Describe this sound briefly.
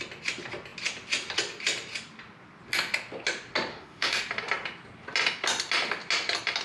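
Ratchet wrench clicking in runs of rapid clicks with short pauses, as it backs off the rear chain adjuster screws on a motorcycle swingarm to let the wheel slide forward and slacken the chain.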